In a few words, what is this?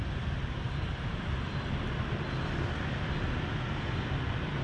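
street traffic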